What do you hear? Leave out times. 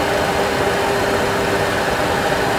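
Steady in-flight cockpit noise of a Boeing 737 Classic full flight simulator: a continuous engine drone and air noise with a steady hum running through it.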